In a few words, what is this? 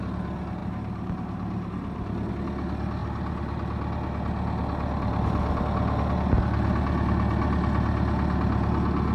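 bulldozer engine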